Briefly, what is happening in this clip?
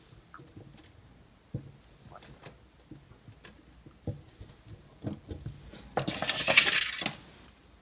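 Small clinks, knocks and clatter of tools and parts being handled and set down on a workbench.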